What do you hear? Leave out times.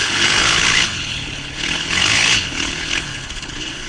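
KTM quad's single-cylinder four-stroke engine revving hard under riding, its pitch climbing and falling again and again through throttle and gear changes.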